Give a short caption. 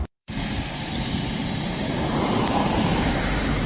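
Passenger train rolling past with a diesel locomotive running at the rear, a loud steady low rumble that swells as the locomotive goes by. After an abrupt cut, a steady hiss beside the standing NSW 32 class steam locomotive 3265.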